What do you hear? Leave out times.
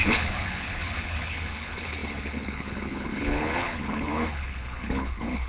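Yamaha YZ250 two-stroke dirt bike engine revving up and down in repeated sweeps as it is ridden along a trail, with wind rushing over the bike-mounted microphone.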